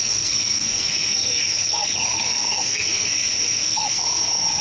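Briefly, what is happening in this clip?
Outdoor African bush ambience: a steady high insect drone, with bird chirping.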